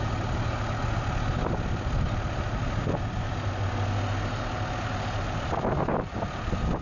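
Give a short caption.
Combine harvester's diesel engine and threshing machinery running steadily while it harvests rice in heavy mud, with a few brief knocks along the way.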